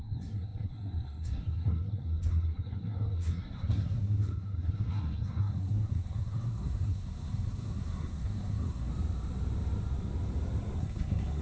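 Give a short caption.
AVG Stadtbahn tram-train accelerating along the line.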